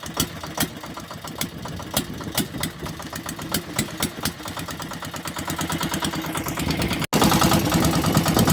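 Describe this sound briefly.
A fishing boat's engine running steadily.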